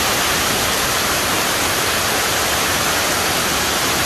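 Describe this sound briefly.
Steady, unbroken rush of the 81-metre Grojogan Sewu waterfall plunging onto rocks, heard from close by, with no change in level throughout.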